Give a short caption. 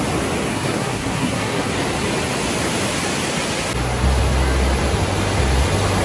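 Steady wash of ocean surf with wind on the microphone.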